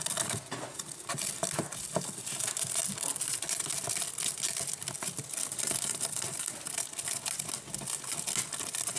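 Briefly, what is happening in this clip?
Mongolian gerbils gnawing the edge of a cardboard sheet: a fast, irregular run of crackling clicks as their teeth tear at the card, with a couple of brief pauses.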